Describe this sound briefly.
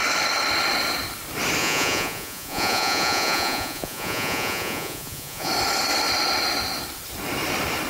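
A woman's faint, steady breathing in and out, about four slow breath cycles, while she holds a side plank.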